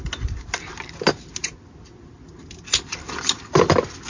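Light clicks and small rattles of craft tools and supplies being picked up and handled on a desk, as glue dots are fetched. A few sharp clicks come about a second in and around three seconds, and a louder cluster of clicks near the end.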